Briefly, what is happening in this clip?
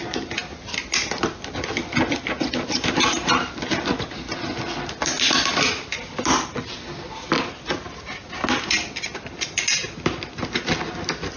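Utility knife slicing around a rubber radiator hose, guided along a hose clip: irregular scraping cutting strokes with a few sharper clicks.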